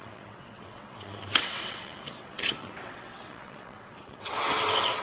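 Handling noise from a small demonstration transformer being rearranged by hand, its coil bobbins, leads and iron rod core moved about. There is a sharp click about one and a half seconds in, a couple of lighter clicks after it, and a louder rustling scrape near the end, over a low steady hum.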